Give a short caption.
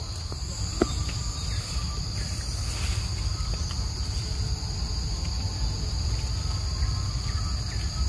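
A steady, high-pitched chorus of forest insects drones without a break, over a low rumble.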